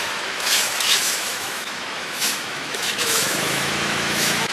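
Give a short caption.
Wok stir-frying at a street-food stall: a steady sizzle with repeated sharp metal clinks and scrapes of the spatula.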